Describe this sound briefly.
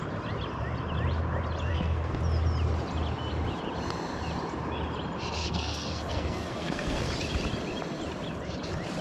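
Birds chirping and trilling in short runs of repeated notes, over a steady outdoor background hiss.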